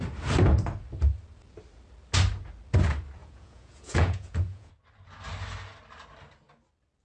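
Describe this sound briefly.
A steady electric hum cuts off.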